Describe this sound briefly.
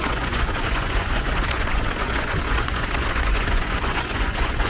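Steady rain falling, an even hiss of raindrops.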